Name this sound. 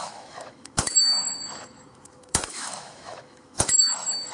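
pistol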